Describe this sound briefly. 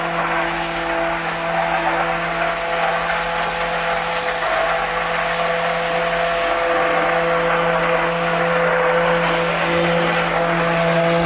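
Hand-held immersion blender running steadily in a tub of chilled ice-cream base, re-blending the cold mix so it is smooth and even. It is a steady motor hum and whine.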